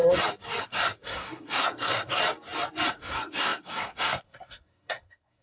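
Handsaw cutting through a wooden board with quick rasping strokes, about four a second. The strokes stop about four and a half seconds in as the cut is finished, followed by a couple of light knocks.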